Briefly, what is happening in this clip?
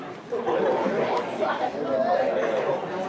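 Several spectators' voices talking at once, an indistinct babble of chatter.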